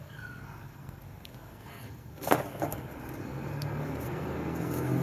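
Small handling noises of wires and plastic insulating sleeving on a workbench, with one sharp click nearly two and a half seconds in. A low rumble then swells and fades.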